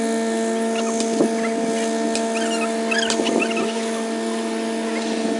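A steady electrical-sounding hum with several evenly spaced overtones, under faint short high chirps and a few sharp clicks.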